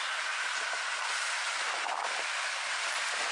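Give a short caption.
Outdoor ambience of a steady rushing hiss from wind and rustling leaves.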